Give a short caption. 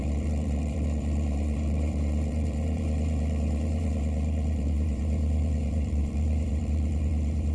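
C6 Corvette Grand Sport's 6.2-litre LS3 V8, fitted with long-tube headers and not yet tuned, fires on a cold start and settles into a loud, steady high idle from the exhaust.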